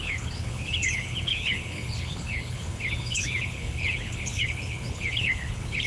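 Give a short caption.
A dense chorus of small birds chirping, many short high calls overlapping, over a steady low rumble.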